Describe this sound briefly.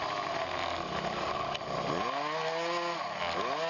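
Tuned 70cc two-stroke engine of a Puch Maxi racing moped, heard from on board at high revs. The revs fall away as it slows for corners and climb back under throttle, several times.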